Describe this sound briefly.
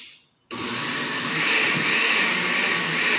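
Synco electric blender running, blending aloe vera pieces with water into juice.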